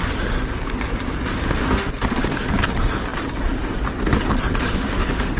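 Mountain bike ride down a dirt trail heard through a rider-mounted camera: a steady rush of wind on the microphone and tyre noise, broken by many quick rattling clicks from the bike. It starts abruptly just after the start.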